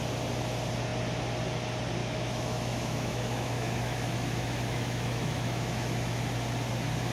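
Steady mechanical hum with a strong low drone, a faint high steady tone and an even rushing hiss, like building ventilation or an enclosure's pump running.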